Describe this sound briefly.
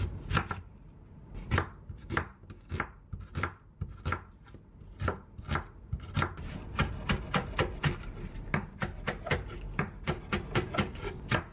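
Kitchen knife chopping green onion on a wooden cutting board: sharp knocks of the blade on the board in quick irregular runs.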